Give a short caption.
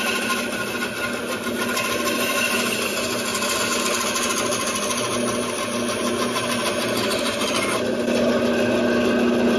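Bandsaw running steadily, its blade sawing through the laminated hardwood riser block of an Ipe bow to shape the riser fade.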